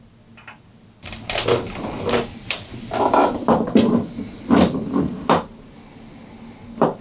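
A run of knocks, clicks and scrapes from about a second in, lasting several seconds: a CYC Photon mid-drive motor being handled, its spacers fitted on the shaft and the motor pushed into a bicycle's bottom bracket shell. There are a couple of single clicks near the end.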